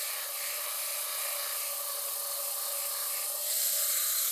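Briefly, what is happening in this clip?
A high-speed rotary tool grinding and polishing inside a Sea-Doo exhaust manifold port to smooth the factory casting seams, its motor running with a steady whine.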